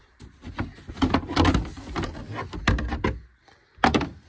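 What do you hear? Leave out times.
Plastic hood panel of a Polaris Ranger UTV being unlatched and pulled off: a run of knocks and rattles.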